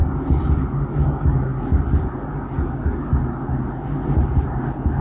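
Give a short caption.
Marker writing on a whiteboard: irregular soft knocks and scratches with faint high squeaks, over a steady low hum.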